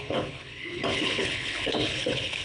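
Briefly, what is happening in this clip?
Steel spoon stirring chicken in a yogurt and masala mixture in an aluminium pot on the stove, with sharp clinks of the spoon against the pot. The mixture sizzles as it starts to fry.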